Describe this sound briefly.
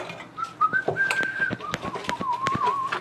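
A person whistling a short tune in two phrases.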